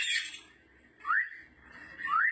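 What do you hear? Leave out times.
African grey parrot calls.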